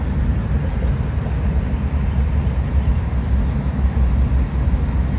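Steady low outdoor rumble with a faint hiss above it, with no distinct splashes or other events.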